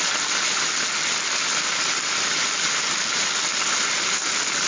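Pork frying in a pan on a Primus 2069 gas camping stove: a steady, even sizzle with a crackling hiss.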